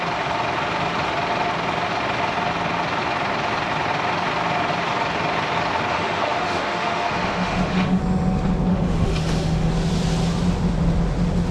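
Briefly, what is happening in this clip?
Diesel engine of heavy working machinery running steadily.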